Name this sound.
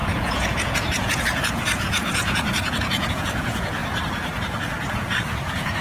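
dog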